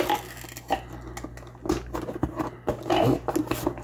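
Packing tape being pulled off a handheld tape-gun dispenser and laid across a cardboard box, in several short noisy strips, the loudest near the end.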